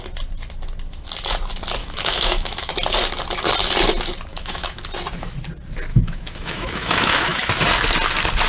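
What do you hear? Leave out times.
Foil wrappers of 2018-19 Panini Donruss basketball card packs crinkling as they are handled and torn open, in a few faint bouts.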